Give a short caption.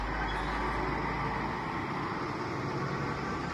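Heavy goods truck driving past.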